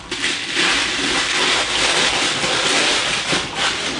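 Tissue paper rustling and crinkling as a mystery box is opened and its wrapping handled, in a series of soft swishes.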